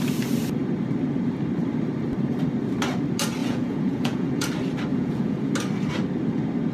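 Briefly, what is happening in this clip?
Honey chicken pieces being tipped from a bag into a nonstick frying pan and the pan being handled. There are several sharp clinks and knocks against the pan.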